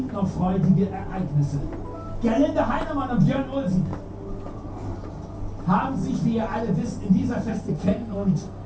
Moabit, Berlin, Deutschland - klaus störtebeker in den spenerstuben
klaus störtebeker in den spenerstuben; spenerstuben, spenerstr. 29, 10557 berlin